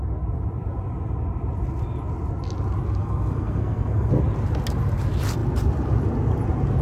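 Steady low rumble of a vehicle engine, slowly growing louder, with a few sharp clicks about halfway through.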